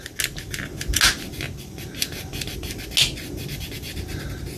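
Cloth rubbed firmly against the plastic chest of an action figure: faint scratchy rubbing with scattered small clicks, and two sharper clicks about a second in and about three seconds in.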